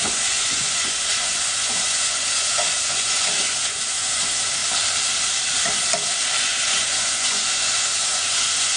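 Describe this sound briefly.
Sliced pork sizzling and frying steadily in a hot pot, a continuous high hiss. Wooden chopsticks stir and turn the meat, adding small clicks and scrapes against the pot.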